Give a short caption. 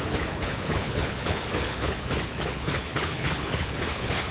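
Freight train cars rolling past.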